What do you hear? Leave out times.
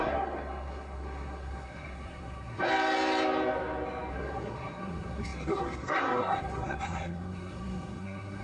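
LIRR DE30AC diesel-electric locomotive sounding its horn in the grade-crossing pattern, long, long, short, long, each blast a chord of several tones, over the steady low rumble of its diesel engine. After the last blast the locomotive and its coaches roll on past with the engine still running and scattered wheel clicks on the rails.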